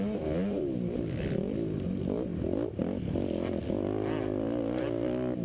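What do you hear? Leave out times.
Motocross dirt bike engine heard from the bike's own mounted camera, revving up and falling off again and again as the rider works the throttle around the track.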